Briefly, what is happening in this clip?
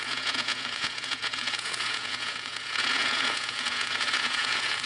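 Stick-welding arc crackling and sizzling steadily as a steel receiver tube is welded onto a truck's rear crossmember.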